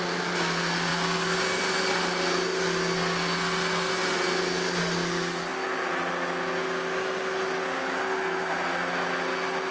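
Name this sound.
vacuum cleaner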